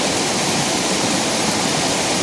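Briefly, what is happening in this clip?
Steady rushing of a shallow stream flowing over rocks.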